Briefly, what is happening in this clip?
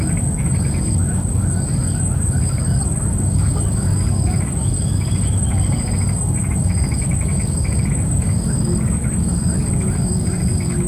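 Steady insect chorus.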